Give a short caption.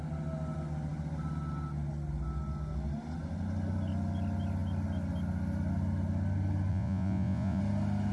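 Wheel loader's diesel engine running as the machine pushes its bucket through sand.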